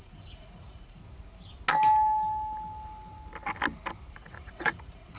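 A single shot from a Daystate Red Wolf PCP air rifle firing a .22 slug: a sharp crack followed by a metallic ring that fades over about a second and a half, then a few quick clicks and a last knock a second later.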